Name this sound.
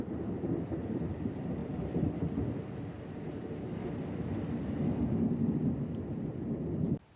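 thunderstorm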